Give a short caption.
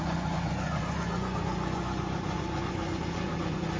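Small petrol engine of a walk-behind hollow-tine core aerator running steadily as the machine punches plugs out of the lawn, its pitch wavering a little, with a few sharp knocks.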